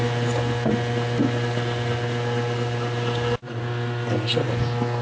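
Steady low electrical mains hum, with a few faint clicks from metal tuning-peg parts being handled at the headstock. The sound drops out for an instant a little past halfway.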